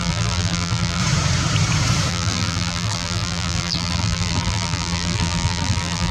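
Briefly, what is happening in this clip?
Outdoor background noise: a steady low rumble.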